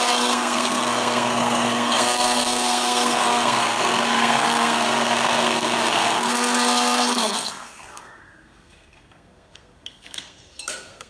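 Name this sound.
hand blender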